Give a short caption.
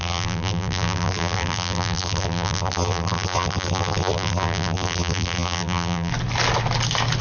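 Plastic trading-card pack wrappers crinkling and tearing as packs are ripped open, in irregular rustling spurts, while cards are handled and stacked. A steady low hum runs underneath.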